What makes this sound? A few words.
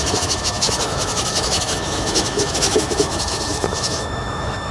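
paintbrush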